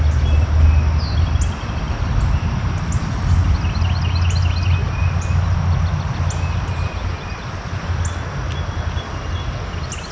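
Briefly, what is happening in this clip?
Outdoor ambience of songbirds singing short trilled phrases over and over.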